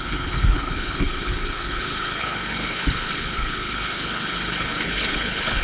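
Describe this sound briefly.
Riding lawn mower's engine running steadily as it drives over rough, brushy ground.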